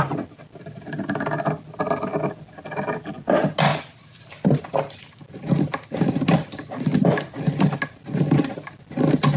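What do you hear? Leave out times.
A steel hand blade scraping and shaving a wooden hammer handle in short, irregular strokes, faint, with sharper clicks now and then.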